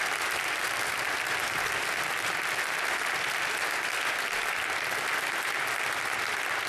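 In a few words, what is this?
applause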